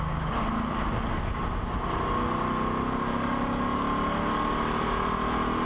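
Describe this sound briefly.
Race car engine heard from inside the cockpit, under hard driving: the revs climb and fall again and again as the driver shifts gears and lifts for corners, over a steady rumble of road and wind noise.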